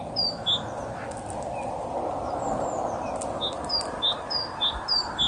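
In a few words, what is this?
songbird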